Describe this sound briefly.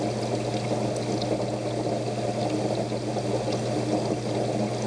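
Steady rush of moving water in a goldfish aquarium, unbroken and even, with a low steady hum beneath it.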